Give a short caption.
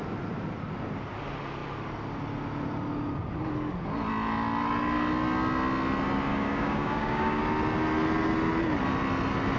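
Kawasaki GPZ 500S parallel-twin engine pulling under throttle, with heavy wind noise over the microphone.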